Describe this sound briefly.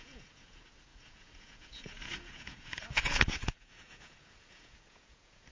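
Handling noise as a landed striped bass is picked up and carried: rustling and scuffing of clothing and hands.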